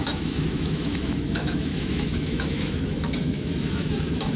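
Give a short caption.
Leafy greens sizzling as they are stir-fried in a wok, a metal ladle scraping and clanking against the wok in frequent short strokes. Under it runs the steady low rumble of the high-flame gas wok burner.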